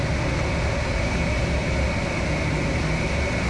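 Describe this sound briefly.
Steady, deep rush of airflow over a glider's canopy and airframe, heard from inside the cockpit on final approach at about 140 km/h.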